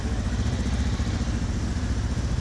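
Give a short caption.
Trail motorcycle engine running steadily at low speed, heard close up from a helmet-mounted camera, with a fast, even low pulsing.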